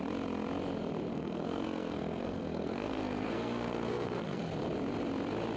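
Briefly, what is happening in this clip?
2006 Yamaha YZ450F's single-cylinder four-stroke engine running hard through the gears, its pitch rising and falling again and again as the throttle is worked.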